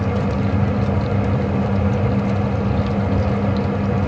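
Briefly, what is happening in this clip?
Chicken pieces sizzling and crackling in a hot frying pan as they are turned with metal tongs, over a steady low hum.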